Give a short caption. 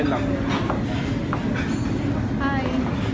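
Busy buffet restaurant ambience: many voices chattering over a steady hum, with clinks and knocks of dishes and cutlery.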